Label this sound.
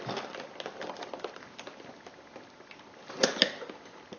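cardboard box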